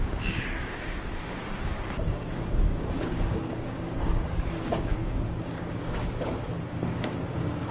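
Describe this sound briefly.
A few short, falling bird chirps over a low background hum.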